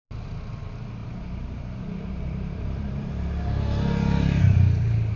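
A motor scooter passes close by, its engine growing louder to a peak a little over three and a half seconds in and then fading, over the steady low rumble of an idling vehicle engine.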